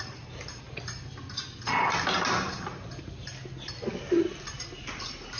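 Metal forks clinking and scraping on ceramic plates while instant noodles are slurped and chewed, with a louder slurp about one and a half seconds in.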